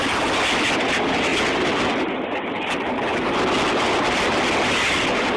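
Loud, steady rush of wind buffeting the microphone over the pickup truck's running engine and tyres as it spins donuts, heard from the truck's open bed.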